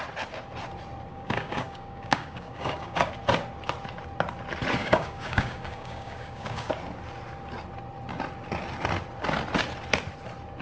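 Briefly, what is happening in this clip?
A cardboard box being cut open: a blade slicing through packing tape and cardboard, the box crackling and creaking in a run of sharp scratches and clicks.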